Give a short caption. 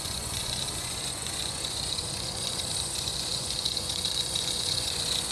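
Accurate 400 RC helicopter's motor and rotor whine. It is high-pitched and grows louder as the helicopter comes closer and descends.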